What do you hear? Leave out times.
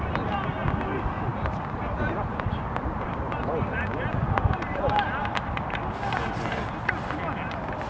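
Distant voices of rugby players and spectators calling across an open pitch.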